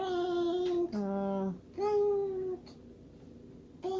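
Young child singing three short held notes in a row, each under a second, the middle one lower than the other two.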